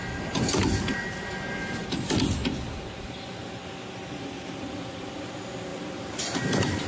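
Cereal bar forming and cutting line running: a steady machine hum with faint whining motor tones, broken by three louder knocks about half a second in, about two seconds in, and near the end.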